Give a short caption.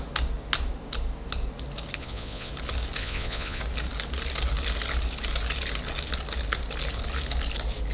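Wire whisk beating batter in a glass mixing bowl.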